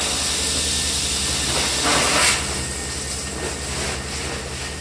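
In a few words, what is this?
machinery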